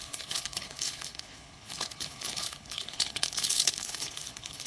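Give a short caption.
Foil biscuit sachet crinkling and tearing as hands take it from a cardboard box and rip it open: irregular rustles and crackles.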